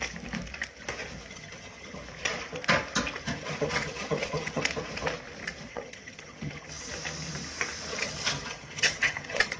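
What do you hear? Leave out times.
Eggs frying in a stainless-steel skillet, with an irregular crackle and spitting of hot fat and occasional hissy stretches.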